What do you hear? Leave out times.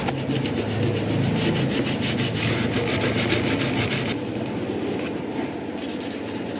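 Sandpaper rubbing back and forth over leather in quick repeated strokes as the flesh side and the cut edge of a wallet piece are sanded by hand.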